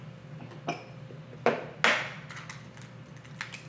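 A hen's egg being cracked into a plastic mixing bowl: a few sharp taps of shell, then a short crackle as the shell is broken open, about two seconds in.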